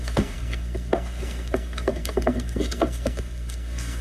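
Scattered clicks and taps of hard plastic as a battery is plugged into a robot vacuum and set in its bay, the sharpest click about a second in.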